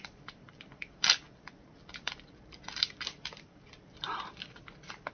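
A small snack package being handled and opened: a run of sharp, irregular clicks and crackles, with one louder snap a little over a second in.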